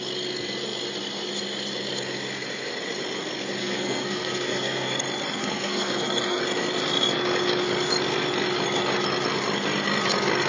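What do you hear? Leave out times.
Roadworks machinery running steadily: a constant loud noise with several high steady tones held through it.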